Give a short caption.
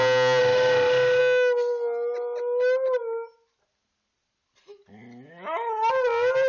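Siberian husky howling.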